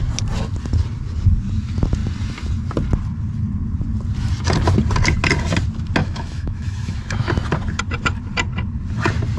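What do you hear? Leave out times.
Small clicks and knocks of a hand fitting bolts up under the dash.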